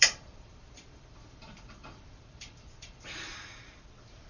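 Hand work on overhead light-fixture wiring: one sharp click just after the start, a few faint clicks, and a short soft hiss about three seconds in.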